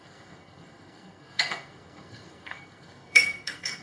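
Cutlery clinking against bowls and plates while fruit salad is mixed: about five sharp clinks in the second half, some with a short metallic ring. The loudest comes about three and a half seconds in.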